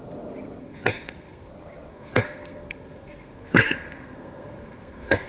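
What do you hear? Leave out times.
An axe chopping into a log.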